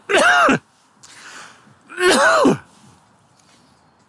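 A man coughing: two loud coughs about two seconds apart, with a breath drawn in between.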